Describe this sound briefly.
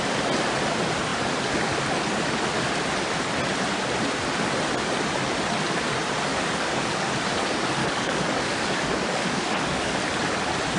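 Mountain stream running steadily.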